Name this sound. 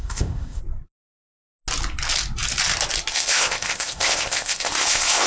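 foil wrapper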